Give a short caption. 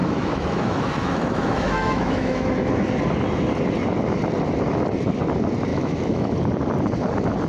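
Wind rushing over the microphone of a bike-mounted camera while the road bike is ridden along, a loud steady noise.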